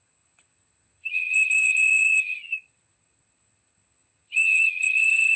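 Small plastic toy whistle held in a golden retriever's mouth, sounding two long, steady, shrill blasts about a second and a half each, the second starting near the end.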